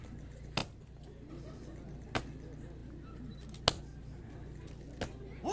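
Four sharp slaps about a second and a half apart over faint crowd chatter, followed near the end by a loud shouted "hoy!".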